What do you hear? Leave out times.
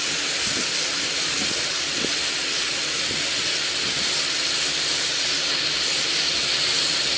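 Tractor engine running steadily in the distance while working a field, a low drone under a steady hiss.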